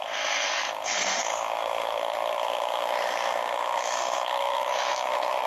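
The battery-powered electric motor of a Schuco Elektro Porsche 917 toy car running in neutral, a steady even hum, switched on by opening the door. A couple of brief rustles of handling come about half a second in.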